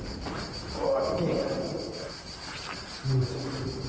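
Insects chirping steadily in a high, finely pulsing band. A louder mid-pitched sound comes about a second in, and a short low hum a little after three seconds.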